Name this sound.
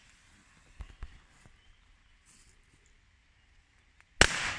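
firecracker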